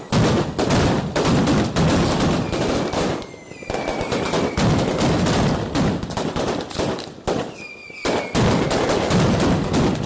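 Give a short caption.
Mascletà: strings of ground firecrackers going off in a rapid, continuous, very loud barrage of bangs.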